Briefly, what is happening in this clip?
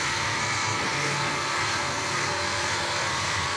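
Electric pet hair clippers running with a steady buzz as they are worked through a cat's long fur.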